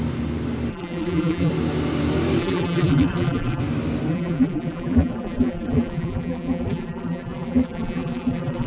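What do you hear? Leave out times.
A steady low mechanical rumble with a constant hum, from an engine or motor running throughout.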